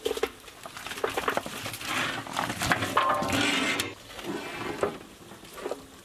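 Raw chicken pieces tumbling from a large bowl into a big steel cooking pot: a dense run of wet thuds, slaps and sliding, busiest in the middle and thinning out near the end.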